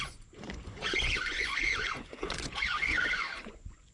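Spinning reel being cranked in bursts about a second long, its whine wavering in pitch with the cranking speed, as line is wound in on a hooked largemouth bass that is pulling drag.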